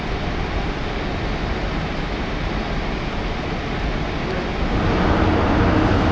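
Steady rumble of a large ferry under way, heard on its open deck with wind blowing across the microphone. About four and a half seconds in it grows louder, with a steady low hum from the ship's engines and funnel.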